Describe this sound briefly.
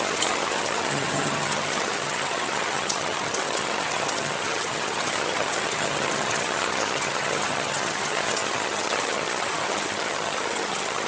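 Steady rain falling, an even hiss with fine patter of drops.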